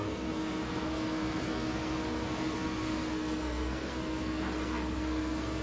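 Heavy-equipment diesel engine running steadily: a constant droning hum over a low rumble.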